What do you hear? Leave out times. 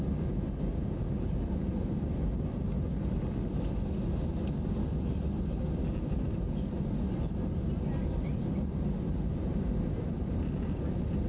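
Inside the cabin of a jet airliner climbing just after takeoff: the steady, loud low rumble of the engines at climb thrust and rushing air.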